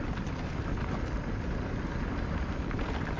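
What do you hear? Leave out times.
Electric mountain bike riding along a dirt fire road: steady wind buffeting on the microphone and knobby tyres rumbling over packed dirt and gravel, with a faint steady whine running underneath.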